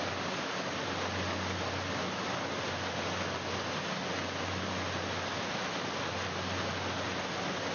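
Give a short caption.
The Sydenham River rushing over rocky rapids and down Inglis Falls, an 18-metre waterfall: a steady, loud rush of white water.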